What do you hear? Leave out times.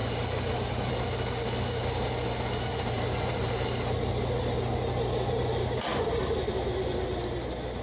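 Hardinge HLV-BK toolroom lathe running while an insert tool takes a finishing cut along a metal spindle turned between centres: a steady machine hum with a hiss of cutting.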